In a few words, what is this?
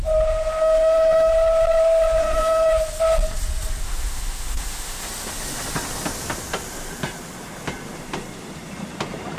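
steam train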